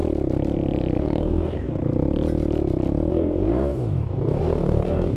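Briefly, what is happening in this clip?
Dirt bike engine running steadily under way over a rough, muddy track, with the rattle and clatter of the bike over bumps.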